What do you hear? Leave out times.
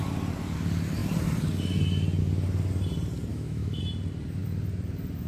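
Road traffic and engine noise heard from a moving vehicle.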